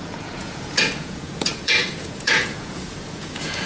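About four sharp plastic clicks of pen caps being snapped off and on, spread over a second and a half, the third the loudest, over a faint steady refrigerator hum.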